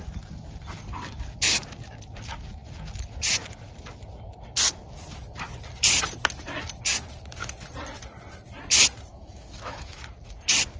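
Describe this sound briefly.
A jet of water spraying over grass.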